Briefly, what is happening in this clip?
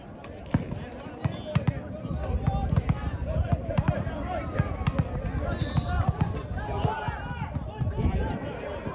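Volleyball impacts: a series of sharp slaps and bounces of the ball.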